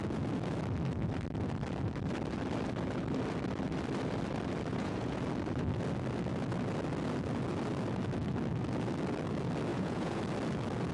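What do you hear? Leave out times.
Motorcycle ridden at highway speed: loud, steady wind rush on the microphone over the engine's running drone.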